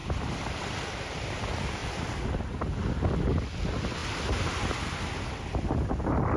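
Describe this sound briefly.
Small waves washing onto a sandy shore.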